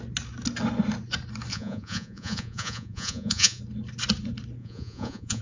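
Light clicks and taps of hard plastic and metal as a smartphone holder is handled and fitted onto the mounting plate of a Zhiyun Crane M3 gimbal, scattered irregularly over a faint steady hum.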